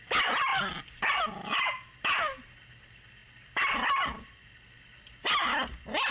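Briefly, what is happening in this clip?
Yorkshire terrier puppy barking like crazy at the camera, which the owner thinks she is scared of.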